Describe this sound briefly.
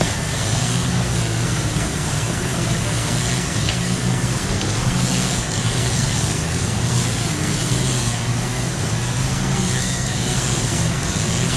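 Steady low rumble of road traffic.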